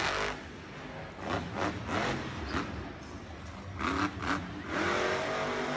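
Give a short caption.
Monster truck's supercharged methanol-burning V8 revving hard and easing off again and again as the truck drives and turns on the dirt, the pitch rising and falling in repeated surges.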